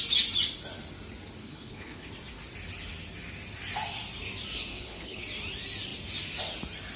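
Sparrows chirping: a loud cluster of high chirps just under half a second in, then a denser run of short chirps from about halfway, over a steady low background rumble.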